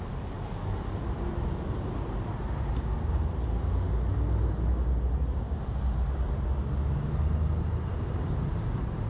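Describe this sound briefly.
City road traffic on a rain-wet street.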